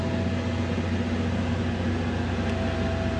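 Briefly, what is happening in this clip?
Steady mechanical hum from a running motor or engine, with a constant thin whine above it.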